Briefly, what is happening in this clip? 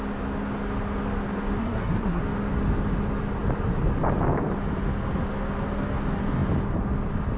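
Car driving steadily on the road, heard from a camera mounted on the edge of the hood: an even road and engine rumble with a constant low hum, the wind on the microphone held down by wind-reduction processing.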